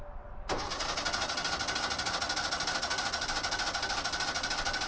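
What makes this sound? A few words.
engine starter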